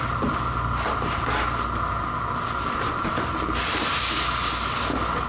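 An LP in its black inner sleeve being handled and slid out of a cardboard gatefold jacket: a few light handling clicks, then a soft scrape lasting about a second just past the middle as the sleeve slides out. A steady hiss runs underneath.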